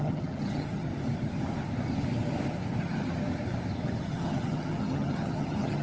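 Steady drone of the jet ski's engine pumping water up the hose to a flyboard, with wind buffeting the microphone.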